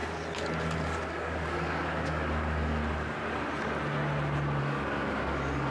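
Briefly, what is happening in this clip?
A low, steady motor drone with a slightly shifting pitch in the background, with a couple of sharp knocks as a plastic bucket is handled and set down on a plywood bench, and light rubbing from marking inside it.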